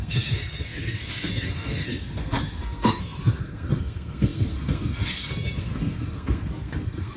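Coal gondola cars of a freight train rolling past on the track: a steady low noise of steel wheels on rail, broken by irregular metallic clanks and knocks.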